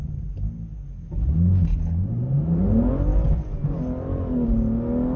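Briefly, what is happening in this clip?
BMW M2's turbocharged straight-six heard from inside the cabin, accelerating hard: the engine note climbs in pitch, drops at an upshift and climbs again.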